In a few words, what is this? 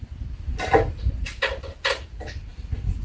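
hand tools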